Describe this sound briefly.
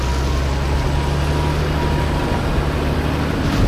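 Four-wheel-drive safari vehicle's engine running as it drives along a rough, muddy dirt track, with steady road and tyre noise.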